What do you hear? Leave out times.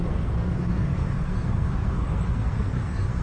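Ugly Stick RC model plane's electric motor and propeller droning steadily at a distance in powered flight, over low wind rumble.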